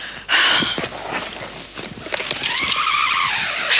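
A stuntman's wire-and-rope descent rig running as he drops in on a line: a short rush of noise about half a second in, then a loud hiss with a whirring tone that rises and falls as the line pays out and slows.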